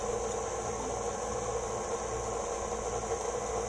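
KitchenAid Artisan stand mixer's motor running steadily, an even whirring hum with no change in speed.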